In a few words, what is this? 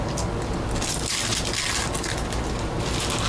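card pack wrapper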